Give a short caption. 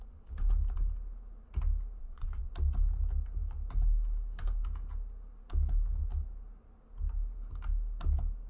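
Typing on a computer keyboard: keystrokes in short, irregular runs with brief pauses, each click carrying a low thud.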